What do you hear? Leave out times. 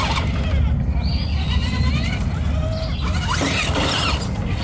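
Electric motor and gears of a scale RC rock crawler whining, the pitch rising and falling with the throttle as the truck climbs a rock face.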